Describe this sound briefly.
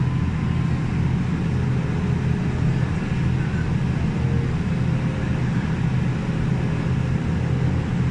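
Steady low drone of a city bus's engine and road noise heard from inside the passenger cabin while under way.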